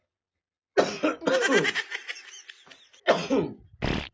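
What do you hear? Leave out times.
Wordless vocal noises.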